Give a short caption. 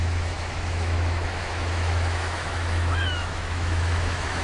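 Recorded ocean waves washing in a continuous surf hiss that swells and recedes.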